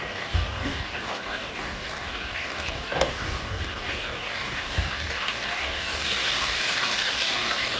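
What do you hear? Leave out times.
Chicken wings deep-frying in hot oil in cast-iron Dutch ovens.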